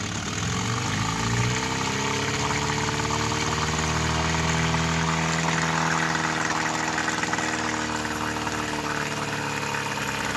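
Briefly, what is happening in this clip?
Kiekhaefer Mercury Merc 60 6 hp twin-cylinder two-stroke outboard running with its lower unit in a test bucket of water.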